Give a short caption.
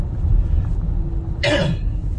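Steady low road and engine rumble inside a moving car's cabin.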